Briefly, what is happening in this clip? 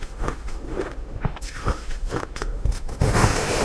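Close-miked eating: crunchy bites into a purple coated treat dipped in green powder.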